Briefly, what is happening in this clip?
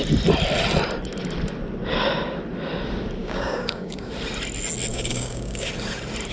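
Spinning reel being cranked to wind in line, its gears whirring and rattling with each run of turns.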